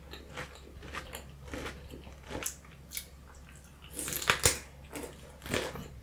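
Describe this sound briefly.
Loud crisp crunches of bites into a whole raw cucumber.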